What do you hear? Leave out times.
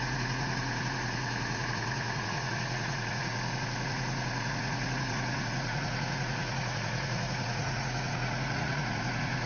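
Diesel engine of a 47-horsepower LS 4047 compact tractor running steadily at an even, unchanging pitch while the backhoe is worked.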